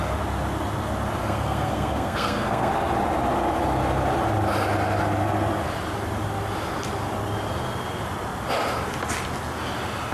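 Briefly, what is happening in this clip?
A man breathing heavily, with a few sharp audible breaths spread through it, over a faint low hum.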